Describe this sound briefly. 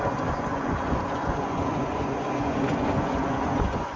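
Open golf cart driving along pavement: wind buffeting the microphone and tyre rumble over a steady hum from the cart.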